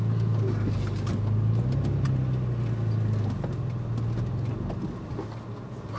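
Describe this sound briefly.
Toyota FJ Cruiser's 4.0-litre V6 pulling steadily under load up a steep dirt climb, heard from inside the cab, with scattered knocks and clicks over the rough ground.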